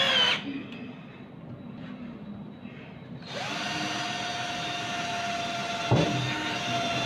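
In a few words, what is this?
cordless drill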